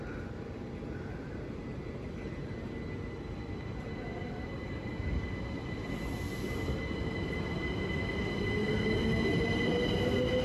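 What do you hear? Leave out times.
Southeastern Class 375 electric multiple unit moving through the station, growing louder.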